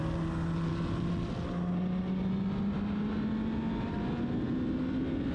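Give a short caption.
Carburetted 2000 Yamaha YZF-R1's inline-four engine running under way.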